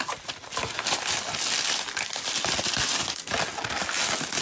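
Plastic wrap crinkling and tearing in a dense run of small crackles as a sealed trading-card box is unwrapped by hand.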